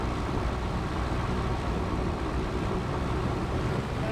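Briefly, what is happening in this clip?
AutoGyro MTOsport gyroplane's engine running steadily as it taxis, heard loud from the open cockpit.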